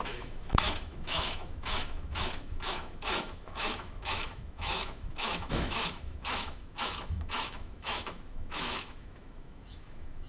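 Hand ratchet wrench clicking in quick back-and-forth strokes, about two a second, tightening a bolt on a rooftop tent's mounting bracket; the strokes stop about eight and a half seconds in.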